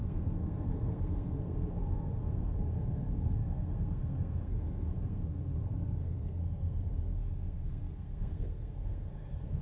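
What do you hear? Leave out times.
Interior cabin noise of a Volvo XC90 D5 on the move: a steady low rumble of tyres and its four-cylinder twin-turbo diesel at cruising speed.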